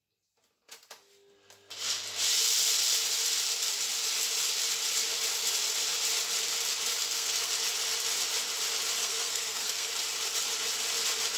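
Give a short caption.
Bosch kitchen machine's blender attachment grinding peanuts into a coarse meal.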